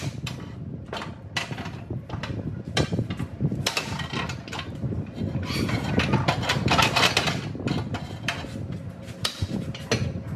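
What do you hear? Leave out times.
Hand tools working on metal machine parts.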